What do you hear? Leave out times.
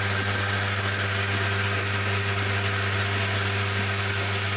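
Automated MCB box clamping and screwing assembly machine running steadily: a low constant hum under a wide steady hiss.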